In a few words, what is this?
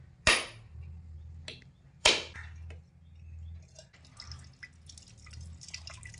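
coconut cracking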